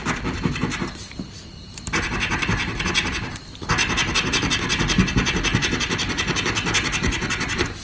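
Rapid scratching as the latex coating is rubbed off the number panels of a £2 'Win All' scratchcard, in three spells broken by short pauses about one and a half seconds in and just before four seconds, tailing off near the end.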